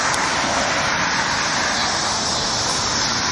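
Steady street traffic noise: an even rush of road noise from vehicles.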